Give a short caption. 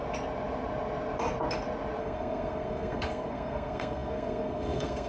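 Metal spoon clinking and scraping against a copper pot while stirring thick pureed soup.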